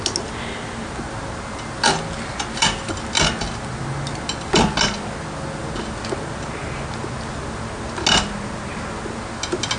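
Steel pliers clicking and scraping against a scooter's handlebar end as they grip and work loose a stripped plastic mirror-mount insert. There are a handful of separate sharp clicks and knocks, the loudest about seven and a half seconds in.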